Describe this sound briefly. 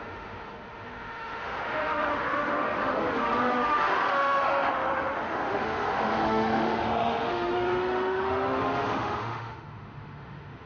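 Camouflaged Mercedes-Benz GLE Coupe prototype's engine accelerating past hard, its pitch climbing through the revs, heard in several passes that each break off suddenly at a cut.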